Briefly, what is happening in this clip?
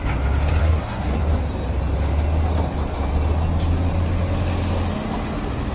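Heavy diesel engines of earthmoving machinery running steadily with a deep drone, with a few sharp knocks and clanks along the way.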